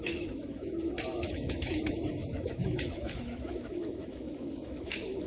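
A flock of racing pigeons cooing, many birds at once in a steady low chorus, with a few short sharp flutters or clicks over it.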